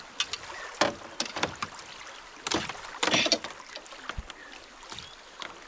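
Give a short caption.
Aluminium canoe hull bumping and scraping over the rocky bottom of a shallow riffle, in a run of sharp knocks over water rushing along the hull.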